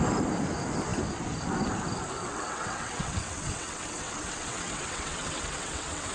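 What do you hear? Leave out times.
Wind and riding noise from a bicycle rolling along a paved trail, over a steady high-pitched insect chorus.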